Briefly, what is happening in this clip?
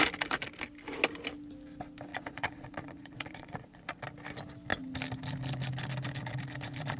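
Hand tools working the bolts of a small metal floodlight housing: scattered metallic clicks, clinks and knocks.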